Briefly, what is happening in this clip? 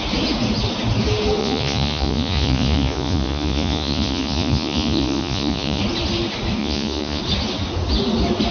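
Small birds chirping and twittering continuously over a steady low outdoor rumble.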